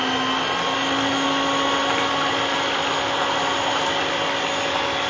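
Electric hand mixer running steadily at medium speed, its twin beaters whipping a cream and milk mixture in a glass dish; the motor's whine cuts off suddenly near the end.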